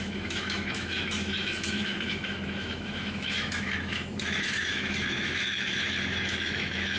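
A long metal bar spoon stirring a cocktail in a glass: a quick, continuous run of small clinks and scrapes of the spoon against the glass.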